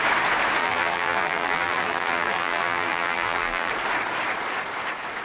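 Large audience applauding, dense steady clapping that fades away near the end.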